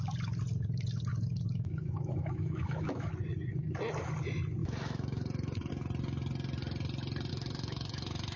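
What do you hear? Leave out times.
An engine running steadily at an even speed, a loud low drone with a fine rapid pulse.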